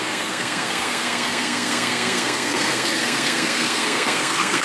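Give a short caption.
Canister vacuum cleaner running steadily while vacuuming a hard floor.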